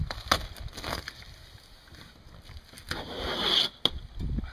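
Thin, water-damaged wooden skin of an RV bunk being peeled and torn off its glued styrofoam core: sharp cracks at first, a long ripping tear about three seconds in, then a crack and a dull knock near the end.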